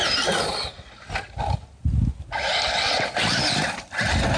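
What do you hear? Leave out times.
Traxxas E-Maxx RC monster truck's electric motors whining as it is driven through sand and up a hillside, the whine rising and falling with the throttle.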